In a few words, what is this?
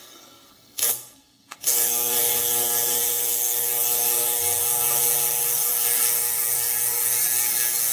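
TIG welder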